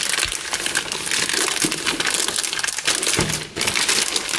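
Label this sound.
plastic bag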